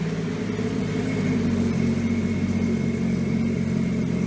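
Small jet boat's engine running hard and steady, with a thin high whine joining about one and a half seconds in.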